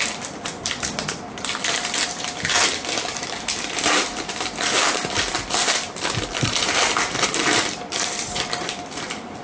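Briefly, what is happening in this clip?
Hands opening a sealed trading-card box and the foil-wrapped pack inside, with crinkling plastic and foil and many small irregular crackles and taps.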